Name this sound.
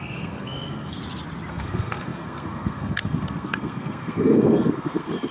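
rifle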